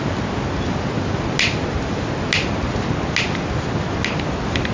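Sharp, separate small clicks about once a second, five clear ones and a couple of fainter ones near the end, as a precision screwdriver backs a tiny hinge screw out of an eyeglasses frame.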